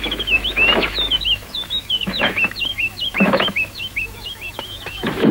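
Small birds chirping in a quick, continuous string of short high chirps, with a few soft thumps mixed in.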